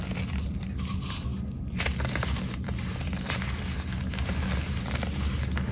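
Hands squeezing and crumbling clumps of green-dyed gym chalk powder: soft, continual crunching and crackling, with a sharper crunch about one and a half seconds in, over a steady low hum.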